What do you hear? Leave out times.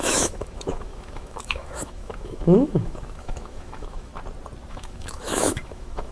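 Close-up eating sounds of saucy black bean instant noodles.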